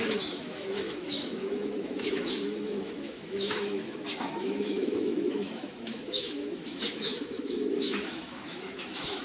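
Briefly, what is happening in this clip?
Many domestic pigeons cooing at once, low overlapping coos without a break, with scattered short sharp clicks among them.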